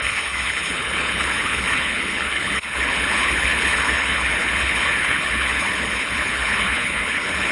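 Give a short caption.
Motorcycle riding at road speed: a loud, even rush of wind on the microphone over engine and road noise.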